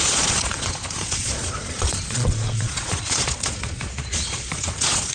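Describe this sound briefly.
Footsteps in forest leaf litter: faint rustling and crackling of dry leaves and twigs.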